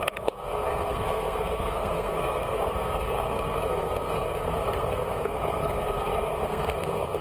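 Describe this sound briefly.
Steady wind and road noise rushing over a handlebar-mounted GoPro Hero HD while the road bike rolls at pace in a group ride.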